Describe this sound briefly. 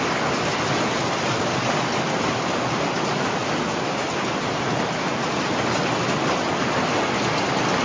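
Heavy hailstorm.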